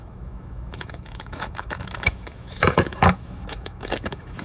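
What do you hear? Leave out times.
Foil booster-pack wrapper crinkling and trading cards being handled: a string of small clicks and rustles.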